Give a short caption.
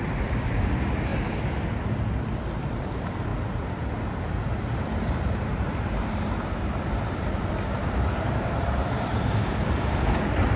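City street ambience of light road traffic.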